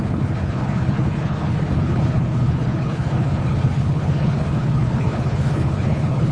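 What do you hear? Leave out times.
Approaching freight train led by a wide-cab EMD diesel locomotive.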